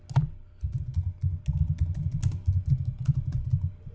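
Computer keyboard typing: a single click, then from about a second in a fast, continuous run of keystrokes as a short phrase is typed.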